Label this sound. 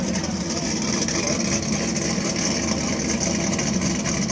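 drag car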